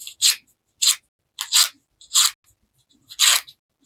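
Paper flower petals being curled with a scissor blade: a series of short, dry papery scrapes, about six in four seconds, with pauses between strokes.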